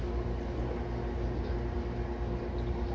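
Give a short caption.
Aquarium filter motor humming steadily, with a constant low tone over a low rumble.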